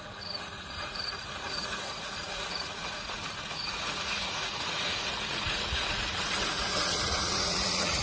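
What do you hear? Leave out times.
Mammotion Luba AWD 5000 robotic lawn mower running as it mows, its electric motors giving a steady hum that grows steadily louder as it comes up to and alongside the microphone.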